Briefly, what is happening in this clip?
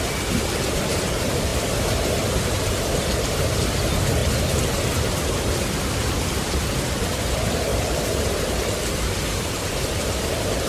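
Steady heavy rain pouring.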